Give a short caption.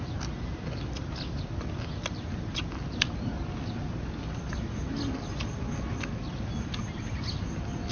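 Outdoor rural ambience: small birds chirping over a steady low rumble.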